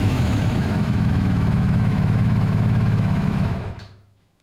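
BMW R1250GS boxer-twin engine dropping from high revs to a low, pulsing idle as the throttle is let go, then dying away about three and a half seconds in.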